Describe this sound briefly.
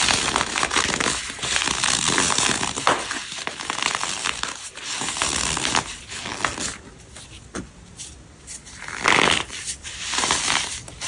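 Dry, crisp white chalky blocks being crushed and crumbled: an irregular run of crunches and crackles, with a few sharper snaps standing out.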